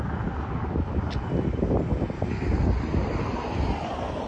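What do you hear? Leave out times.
Wind buffeting the microphone, growing steadily louder, with the low rumble of road traffic beneath it.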